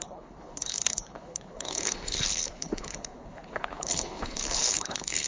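Spinning reel being cranked to wind in line: a rapid clicking whir from the reel's gears, coming in several spurts with short pauses, the longest spurt in the second half.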